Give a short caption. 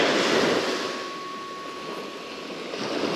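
Surf breaking on a sandy beach, with wind on the microphone.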